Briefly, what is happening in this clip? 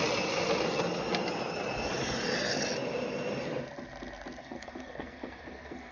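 Jura X9 automatic coffee machine making a cappuccino.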